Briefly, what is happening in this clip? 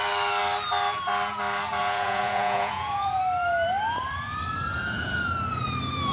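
Fire engine sirens sounding while the trucks respond.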